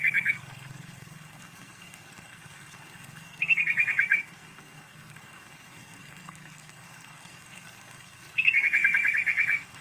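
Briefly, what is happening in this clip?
Yellow-vented bulbul (trucukan) calling.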